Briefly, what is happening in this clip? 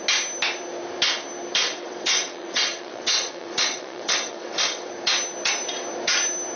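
Hand hammer striking a steel sword blade on an anvil, forging bevels into the bottom half of the blade.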